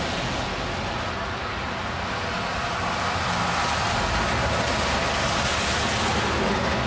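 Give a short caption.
Tyre hiss of cars on a rain-wet road, swelling and fading a couple of times as vehicles go by.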